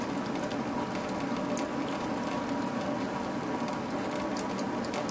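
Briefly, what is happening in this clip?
A thin stream of tap water running into a stainless steel kitchen sink: a steady trickling hiss, with scattered sharp clicks.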